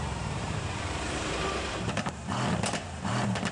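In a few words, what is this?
car engine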